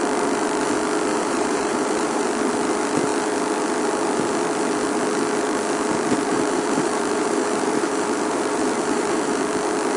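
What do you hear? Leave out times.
A steady low mechanical hum.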